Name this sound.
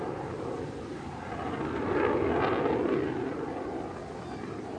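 jet aircraft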